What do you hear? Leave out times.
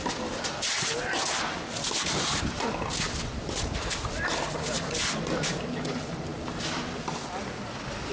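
Tennis ball struck back and forth with rackets in a rally, sharp hits at irregular intervals, with shoes scuffing on the court and voices in the background.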